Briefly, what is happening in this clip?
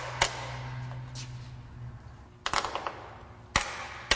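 Plastic windshield side-molding clips on a 2004 Honda Element's windshield pillar being pressed and snapped into place by hand: about a dozen sharp clicks and snaps, some in quick clusters, at irregular intervals.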